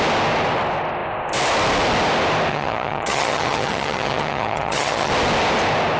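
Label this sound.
rifle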